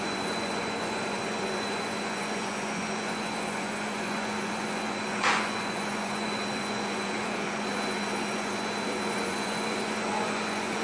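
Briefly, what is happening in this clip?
High-speed router spindle on a CNC robot arm carving a polystyrene foam block, running with a steady high whine over a hiss.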